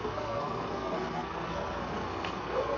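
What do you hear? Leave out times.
Street traffic noise, with a vehicle engine running, and faint voices calling in the distance.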